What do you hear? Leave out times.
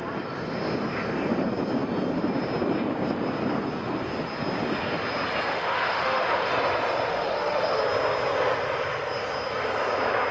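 Boeing 777-300ER's GE90 turbofan engines running as the jet lands and rolls out.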